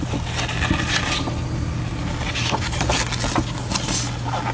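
Pages of a glossy paper instruction booklet being turned and handled: faint rustles and several short crisp paper clicks, over a steady low hum.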